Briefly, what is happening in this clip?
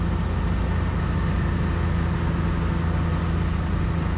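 1993 BMW E36 325i's M50B25 straight-six with aftermarket headers and sport exhaust, heard from inside the car's cabin.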